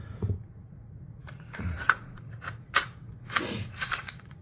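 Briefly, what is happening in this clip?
A Sig Sauer P320 comp slide assembly being slid onto a P320 pistol frame: a string of sharp metallic clicks and a few soft knocks.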